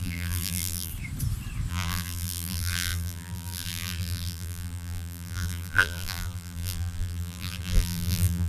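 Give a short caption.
Hands digging and scooping wet clay mud.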